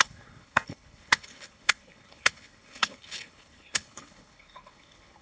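Wooden pestle pounding ginger in a stone mortar: about eight sharp thuds, roughly two a second, that stop about four seconds in.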